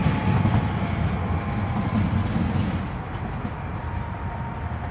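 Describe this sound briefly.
Fertagus 3500-series Siemens-CAF double-deck electric multiple unit passing close on the rails.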